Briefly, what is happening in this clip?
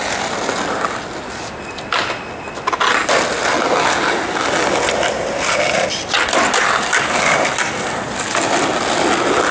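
Skateboard rolling on street asphalt, the wheel rumble coming and going in long stretches. Several sharp clacks of the board on the pavement are scattered through it.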